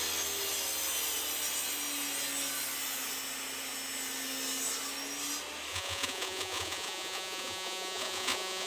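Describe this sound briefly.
Table saw switched on, spinning up and running steadily.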